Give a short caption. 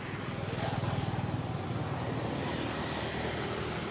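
A motor vehicle passing by.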